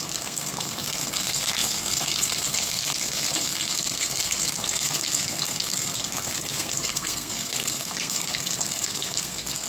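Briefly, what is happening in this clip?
Battered jackfruit patties deep-frying in hot oil in a pot: a steady dense crackle and sizzle of bubbling oil.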